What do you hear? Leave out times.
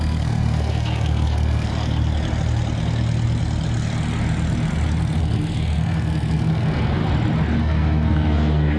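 Boeing B-17G Flying Fortress's four Wright R-1820 Cyclone radial engines at takeoff power, a steady propeller drone as the bomber runs down the runway, lifts off and climbs away.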